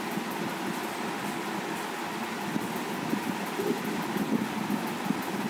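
Steady background noise: an even rush with a faint hum, unchanging throughout and with no distinct events.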